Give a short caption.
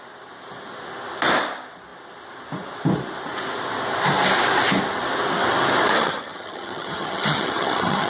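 A sledgehammer hitting wooden 2x4 wedges driven under stapled particle-board underlayment to pry it up off the subfloor.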